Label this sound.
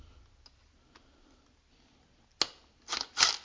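impact driver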